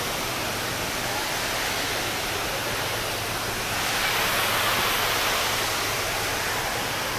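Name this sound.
waterfall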